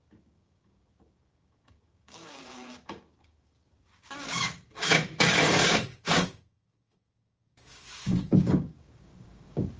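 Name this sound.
cordless drill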